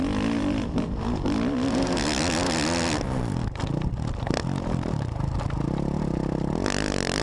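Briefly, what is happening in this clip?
Suzuki RM-Z450 four-stroke motocross engine revving hard and easing off over and over as the rider works the throttle through corners and straights, its pitch swinging up and down. There are stretches of rushing wind noise over the helmet camera.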